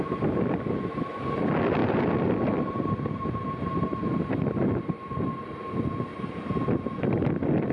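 Two coupled NS Sprinter Lighttrain (SLT) electric multiple units running past along the platform, wheels rumbling on the rails. A thin steady high whine sounds over the rumble until about a second before the end.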